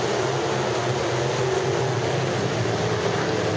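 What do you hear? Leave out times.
A pack of sport mod dirt-track race cars racing past, their engines blending into a loud, steady drone with several pitches wavering as the cars move around the track.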